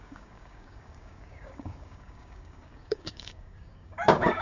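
A rooster crows near the end: one long call at a steady pitch that starts loud and carries on. Before it there is only low background with a couple of faint clicks.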